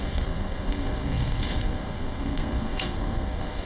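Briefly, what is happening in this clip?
Tarot cards being slid and shuffled around by hand on a cloth-covered table: soft rustles of card on card and cloth.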